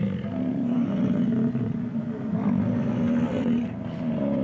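American bison bull bellowing in the rut: a low, guttural rumble that runs on in long stretches with a brief pause about four seconds in. Bulls vocalise continually through the breeding season, rumbling at one another.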